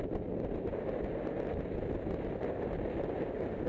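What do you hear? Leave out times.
Steady roar of wind buffeting the camera microphone on a motorcycle riding at road speed, with engine and tyre noise running underneath.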